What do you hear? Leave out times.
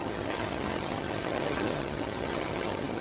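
Freight train's boxcars and covered hoppers rolling through a road grade crossing: a steady rumble and clickety-clack of steel wheels over the rail joints and crossing.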